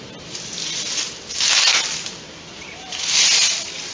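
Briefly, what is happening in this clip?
Lop-eared rabbit digging in loose sandy soil and dry leaves: its paws scrape and rustle in four short bursts.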